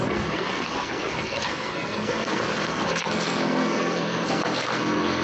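Small boat under way on a channel: steady low motor hum over water and wind noise, with two sharp knocks about three and four and a half seconds in.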